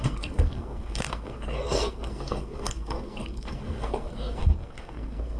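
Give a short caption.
Close-up chewing and crunching of hard-shell tacos, with crisp crackles of the shell breaking between the teeth throughout.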